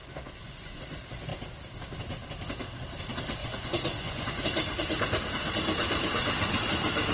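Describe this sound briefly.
Electric commuter train passing at speed, its wheels clattering over the rail joints.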